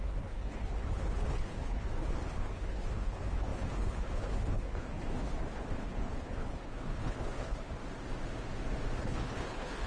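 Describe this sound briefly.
Motorboat running under way: a steady rush of wind on the microphone and water noise off the hull over the low drone of the engine.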